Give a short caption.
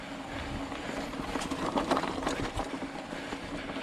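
Polygon Siskiu T7 full-suspension mountain bike rolling fast over a rocky dirt trail: a loud, rough rumble full of rapid clicks and rattles from the bike over the stones, with a steady hum underneath.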